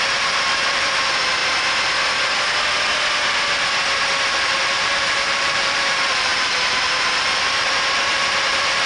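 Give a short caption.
Miniquad drone's four HGLRC 1104 7500kv brushless motors spinning Gemfan 3018 props: a steady buzzing whine, its pitch wavering slightly, heard close up from the onboard camera.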